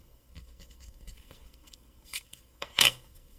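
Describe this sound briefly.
A stainless steel cuticle pusher scraping soaked, softened gel polish off fingernails: a steady run of small scratches and ticks. A few sharp clicks stand out.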